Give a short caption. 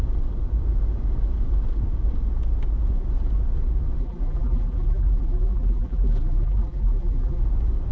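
Vehicle driving along a dirt road, heard from inside the cabin: a steady low rumble of engine and tyres, with a few faint ticks.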